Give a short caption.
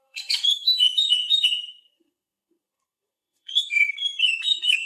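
Green leafbird (cucak ijo) singing: bursts of quick, sweet whistled notes strung into long phrases, broken by short pauses and harsh rasping calls.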